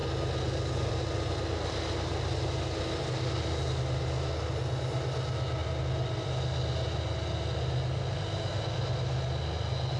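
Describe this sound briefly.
A coal train passes with a GE diesel locomotive working, making a steady whine of several held tones. Under the whine are the low, pulsing drone of the engine and the rolling of the loaded coal cars.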